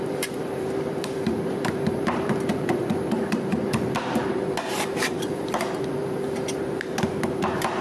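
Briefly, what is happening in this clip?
Two metal spatulas chopping and scraping egg, cream and sticky rice on the steel cold plate of a rolled-ice-cream machine: rapid metallic taps in repeated bursts mixed with scraping, over a steady hum.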